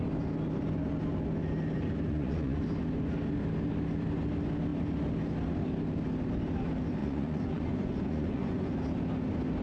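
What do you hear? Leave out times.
Coach engine droning steadily at cruising speed with road and tyre noise, heard from inside the driver's cab.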